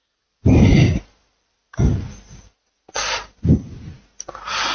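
A man's breathing close to a headset microphone: a few short sighing breaths in and out, about a second apart.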